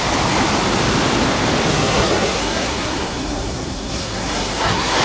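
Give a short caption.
Ocean surf breaking on a rocky shore.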